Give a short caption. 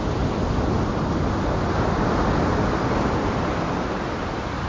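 Storm waves breaking on Lake Michigan in a gale, a continuous rush of surf with wind buffeting the microphone.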